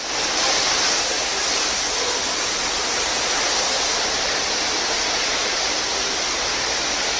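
Water rushing steadily over the surface of an indoor standing-wave surf machine as a surfer rides the wave, with a low steady hum underneath.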